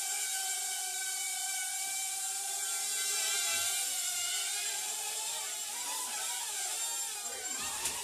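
Small toy quadcopter drone's propellers whining steadily as it hovers. From about halfway through, the pitches of the rotors waver up and down as it manoeuvres.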